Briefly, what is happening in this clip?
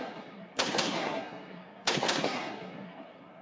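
SKS-based 7.62mm bullpup rifle firing about sixteen single semi-automatic shots at uneven intervals.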